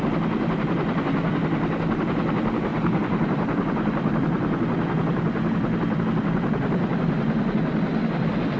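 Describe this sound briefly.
A UH-1 Huey medevac helicopter's turbine and rotor making a loud, steady drone in flight.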